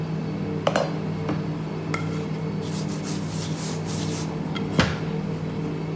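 Hands rubbing flour over a block of folded puff pastry dough for a couple of seconds, a soft scratchy rustle, then a single knock as a wooden rolling pin is set down on the dough. A few light clicks come earlier, over a steady low hum.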